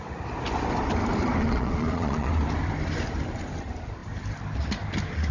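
A car passing on the road, its tyre and engine noise swelling over the first couple of seconds and then fading. A few light clicks near the end.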